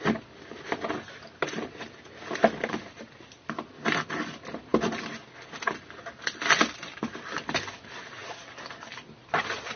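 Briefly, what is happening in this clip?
Hands opening a cardboard shipping box: the flaps pulled open and the cardboard and packaging crinkling and rustling in irregular bursts.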